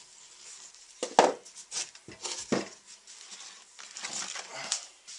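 Knife peeling and scraping bark off a log in several rough scraping and tearing strokes, the loudest about a second in, with a longer rasping stretch near the end.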